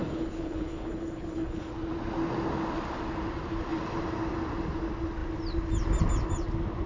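A steady mechanical hum at one pitch under a haze of wind and surf noise, with a quick run of four high bird chirps about six seconds in, where a gust of wind rumbles on the microphone.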